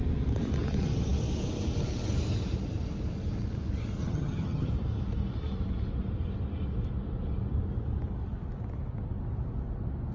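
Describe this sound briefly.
Road traffic: cars moving and idling on a street, with steady low rumbling.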